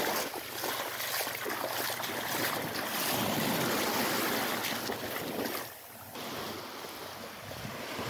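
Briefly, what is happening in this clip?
Small waves washing up on a sandy beach, swelling and drawing back.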